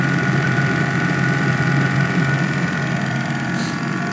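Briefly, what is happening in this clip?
Proheat 30,000 BTU diesel-fired heater running with its burner lit.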